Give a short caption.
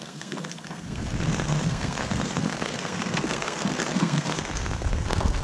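Rain pattering on a sailboat's canvas bimini and vinyl dodger, a dense spatter of small drop hits.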